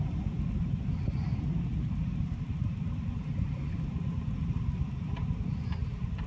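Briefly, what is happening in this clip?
Wind rumbling on the phone's microphone outdoors, with a few faint clicks from the bottle and balloon being handled.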